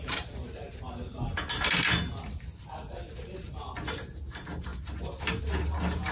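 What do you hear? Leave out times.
Small clicks and knocks of hand tools working the flange bolts on a circulator pump.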